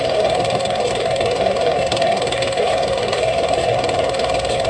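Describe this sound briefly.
A steady machine hum with faint ticks at an even pace, unchanging in level.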